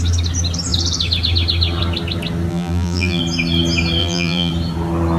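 Songbirds singing: a rapid trill of high repeated notes in the first half, then a quick series of short high notes a little past the middle, over a steady low hum.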